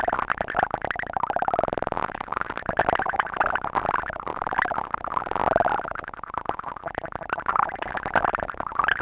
LIQUID PLASTIC
sound created using a sampler and effects